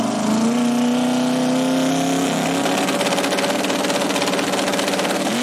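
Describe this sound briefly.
Twin-turbo V8 drag car running with a choppy, uneven beat at the starting line.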